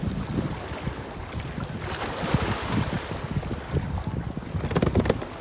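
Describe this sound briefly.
Wind buffeting the microphone over river water lapping against shoreline rocks.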